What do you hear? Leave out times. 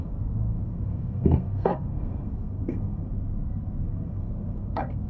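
A few short rustles and soft knocks from a tweed fabric strip being handled while threads are pulled from its edge to fray a fringe, over a steady low rumble.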